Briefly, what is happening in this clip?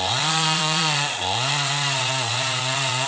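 New West 588 two-stroke chainsaw running at high revs and bucking a teak log.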